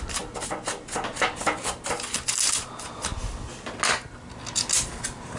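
Bristles of a small paintbrush scratching repeatedly over the open bay of a laptop's underside, sweeping out dust: a quick run of short scratchy strokes, several a second, with a few louder ones in the second half.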